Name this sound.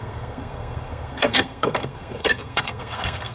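hand tools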